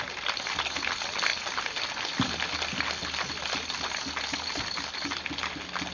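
Crowd applauding, faint, a dense patter of many separate hand claps.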